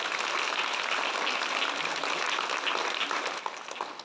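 Audience applauding: dense clapping that thins to scattered single claps near the end.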